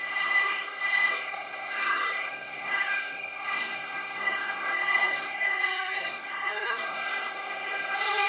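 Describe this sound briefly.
CNC router spindle milling a relief into a rotating metal cylinder: a steady whine of several high tones from the cutter over a hiss.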